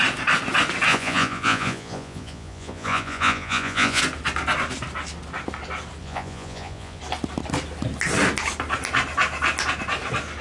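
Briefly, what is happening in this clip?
American Bully dogs panting rapidly, in stretches with short pauses between them, with a few sharp clicks in between.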